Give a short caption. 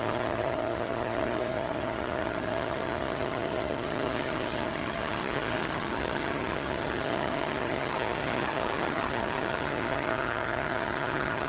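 Steady jet engine noise of airliners taxiing: a broad, continuous rumble with faint steady tones that come and go.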